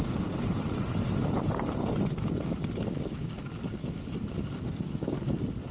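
Skis running fast over groomed snow with wind rushing over the camera microphone: a steady low rumble.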